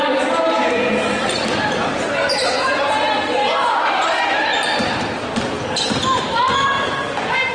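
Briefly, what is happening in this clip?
Basketball game in play on a hardwood gym floor: the ball bouncing, sneakers squeaking in short high chirps, and players' and spectators' voices, all echoing in a large gym.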